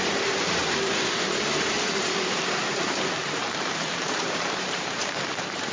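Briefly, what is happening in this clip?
Steady rain, with a motor vehicle passing on the wet street.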